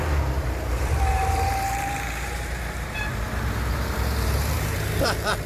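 Diesel engines of vintage farm tractors running as they drive past one after another: a steady, loud low rumble.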